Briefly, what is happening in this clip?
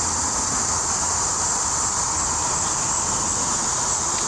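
Steady, high-pitched insect chorus, a continuous shrill trilling with a faint even pulsing, over a fainter lower hum.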